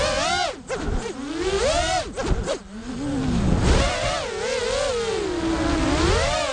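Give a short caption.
Electric motors and propellers of a small FPV racing quadcopter whining in flight, heard from its onboard camera, the pitch rising and falling constantly with the throttle.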